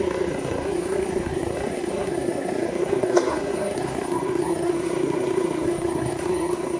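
Peter Pugger vacuum pug mill running in pug mode, its electric motor and auger drive giving a steady hum, with a single sharp click about three seconds in.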